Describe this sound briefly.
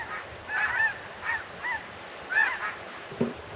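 A flock of geese honking, many short calls overlapping in irregular bunches.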